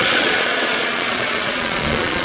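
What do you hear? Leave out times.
Jakadofsky Pro 7000 model turbine whining in a scale SA 315B Lama RC helicopter in flight, over the rushing of its rotor blades.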